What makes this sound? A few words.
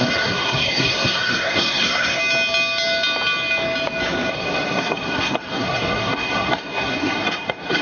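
steam train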